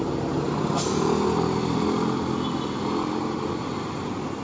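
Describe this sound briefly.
Heavy trucks, cars and motorcycles passing through a hairpin bend one after another, their engines rumbling.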